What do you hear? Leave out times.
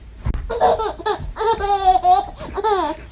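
Baby laughing and squealing in a string of short high-pitched bursts.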